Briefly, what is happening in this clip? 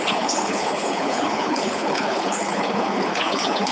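Thin, very high bird calls.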